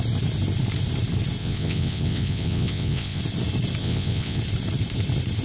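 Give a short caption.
Damp firewood burning in a fireplace: a steady high hiss from the wet wood, with scattered sharp crackles over a low rumble.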